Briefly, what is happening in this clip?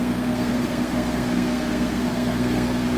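A steady machine hum with a low droning tone, unchanging throughout.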